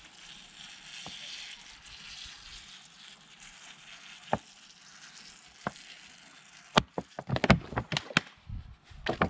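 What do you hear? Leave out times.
Water sprinkling from a small watering can's rose onto compost in a plant pot, a steady faint spatter.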